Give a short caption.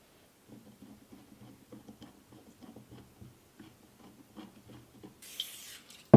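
Steel parts of a Pratt Burnerd three-jaw lathe chuck being handled and fitted together on a wooden bench.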